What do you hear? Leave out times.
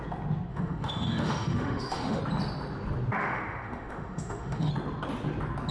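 Table tennis rally.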